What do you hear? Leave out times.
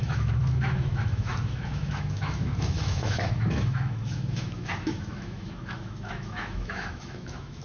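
Beagle puppy panting and whimpering as it plays with a rope toy.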